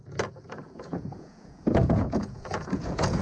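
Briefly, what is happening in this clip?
Knocks, thumps and rattles against a molded plastic boat hull, in three bouts of handling noise with quieter gaps between them.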